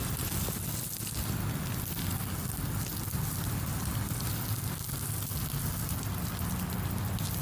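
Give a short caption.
Tomahawk steak searing on a grill grate over a hot fire: a steady sizzle with many sharp crackling pops, over a low steady rumble.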